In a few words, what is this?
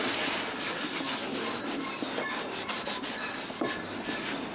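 cloth rubbing wood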